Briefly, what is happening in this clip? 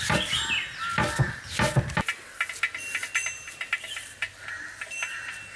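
Hands patting and handling food on a banana leaf.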